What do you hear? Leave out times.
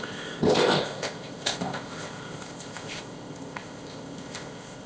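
A metal roasting pan and its wire rack clattering as a raw turkey is shifted in it to drain the juice.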